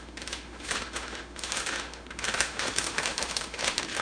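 Plastic bag of shredded cheese being opened and handled, crinkling with a run of small clicks that grows busier in the second half.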